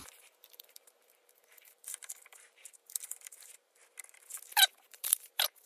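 Alien Gear ShapeShift holster parts being handled and fitted together, the plastic holster shell pressed onto the fabric-covered appendix backer: light rustling and scraping, with a few sharper plastic clicks near the end.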